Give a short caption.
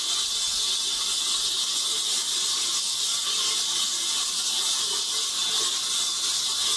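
Water gushing from a water column's hose into a steam tank locomotive's tank.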